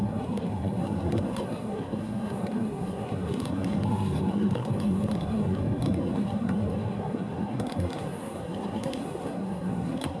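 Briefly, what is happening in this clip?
A car sitting with its engine running.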